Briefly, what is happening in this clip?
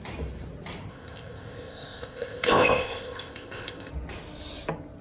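Small stainless steel bowls clinking and clattering against metal dinner plates as curry is tipped out of them.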